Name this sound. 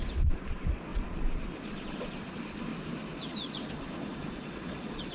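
fishing reel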